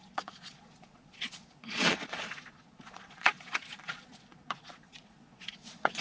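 A small plastic hand scoop digging and scraping in dry, gravelly soil: scattered crunches and scrapes, with a louder cluster about two seconds in and the loudest one near the end.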